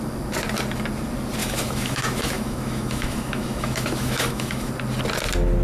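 Knitting needles clicking together at an irregular pace over a faint low hum. Near the end a louder, steadier low hum comes in.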